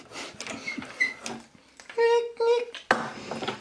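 Wooden clicks and scraping at a freshly hand-drilled hole in a bamboo bench top, where the drilled-out wooden plug is being worked free. About halfway through, a voice sings two short, level notes, and a breathy rush of noise follows near the end.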